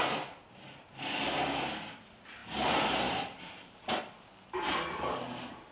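Rhythmic rasping, scraping swells, one roughly every second, each lasting up to about a second.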